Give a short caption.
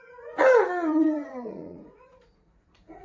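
Alaskan malamutes howling together, one in the room and others from a TV, in several overlapping long howls that waver and fall in pitch. The howls come in bouts with short pauses between, each bout starting sharply.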